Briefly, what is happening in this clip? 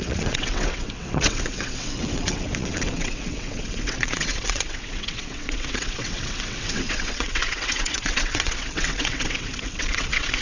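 Mountain bike ridden fast down a dirt and rock trail: wind buffeting the camera microphone over tyres crunching on the ground, with many clicks and rattles from the bike as it goes over bumps.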